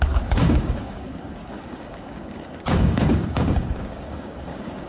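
Aerial firework shells bursting overhead: two or three sharp bangs right at the start, then three more in quick succession about three seconds in.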